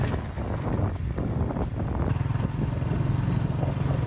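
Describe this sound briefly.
A motor vehicle's engine running steadily as it drives along a street, heard from on board with road noise and wind buffeting the microphone.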